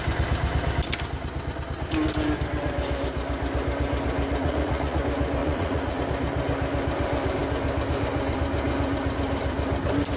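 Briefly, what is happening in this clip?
1971 John Deere 140 H3 garden tractor's single-cylinder engine running steadily just after starting, its firing pulses even throughout.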